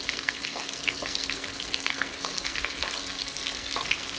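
Chopped onion, tomato and green capsicum crackling and sizzling in hot oil in a stainless steel kadai as more capsicum pieces are dropped in by hand. A steady low hum runs underneath.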